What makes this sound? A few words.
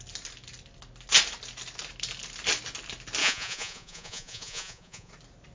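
foil wrapper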